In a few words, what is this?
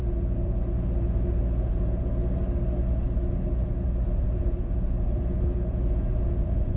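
boat engine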